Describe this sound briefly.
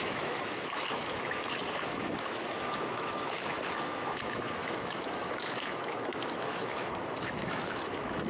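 Small harbour waves lapping and sloshing against the quay steps, with many small splashes and trickles.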